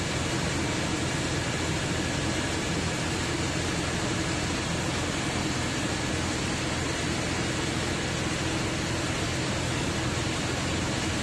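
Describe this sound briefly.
Small engine-driven rice mill running: a loud, steady mechanical din from the engine and milling machinery.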